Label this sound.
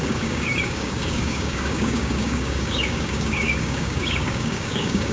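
birds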